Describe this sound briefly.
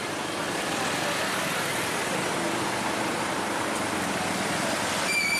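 Congested street traffic: engines running and a busy crowd din.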